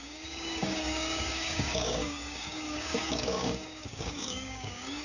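Electric hand mixer running, its beaters churning crumbly bath bomb mixture (baking soda, citric acid, salts and oils) in a stainless steel bowl. A steady motor whine sits over the rushing, gritty noise of the beaters in the dry mix.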